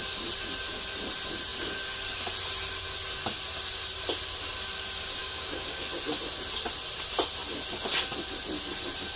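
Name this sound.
scraping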